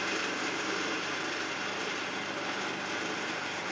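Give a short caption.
Milling machine's spindle turning a 3/4-inch UNC tapered tap into a mild steel plate, running steadily with a constant hum.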